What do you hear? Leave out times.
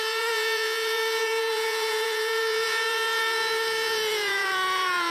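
3.5 cc two-stroke model engine of an FSR-V racing boat running on its stand during running-in, a steady high-pitched whine.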